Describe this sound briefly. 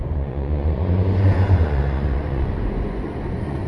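Ford Focus ST225's turbocharged 2.5-litre five-cylinder engine running as the car drives slowly up and pulls alongside.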